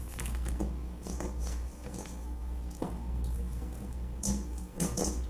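Raw, oil-coated chicken pieces being handled and moved by hand, giving soft wet squelches and small scattered clicks. A few sharper clicks come about four seconds in. A faint steady low hum runs underneath.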